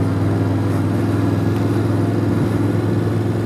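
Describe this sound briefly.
Yamaha Ténéré 700's parallel-twin engine running at a steady, unchanging speed.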